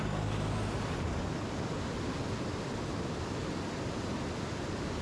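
Rushing whitewater of a fast creek: a steady, loud hiss of churning water.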